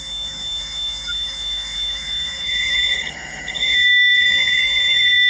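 Audio rendering of the 1977 'Wow!' radio signal: two steady high whistling tones over a hiss. The tones cut out briefly about three seconds in and come back louder.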